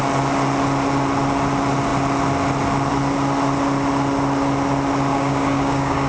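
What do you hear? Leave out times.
Propeller aircraft engine droning steadily in flight, heard from on board.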